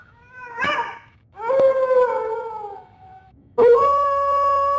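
Howling in three separate calls: a short one about a second in, a longer one from about one and a half seconds that slides gently down in pitch, and a long, steady howl that starts suddenly at about four seconds.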